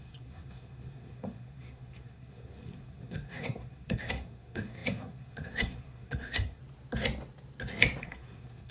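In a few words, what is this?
chalk scraping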